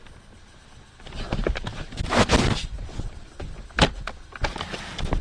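Handling noise from a laptop's built-in microphone as the laptop is carried and set down: rustling and scattered knocks, with one loud rustle about two and a half seconds in and a sharp knock about four seconds in.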